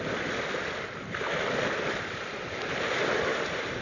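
Choppy waves washing onto a pebble shore, with wind buffeting the microphone.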